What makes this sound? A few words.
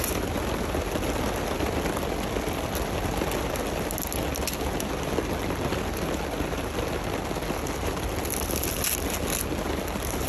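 dry leaves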